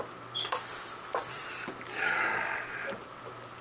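A wooden spatula stirring thick shrimp alfredo in a frying pan: three light taps against the pan in the first second and a half, then a short stretch of scraping and stirring through the sauce about halfway through.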